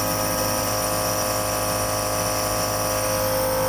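Nebulizer compressor running with a steady hum, delivering a breathing treatment to clear congested lungs.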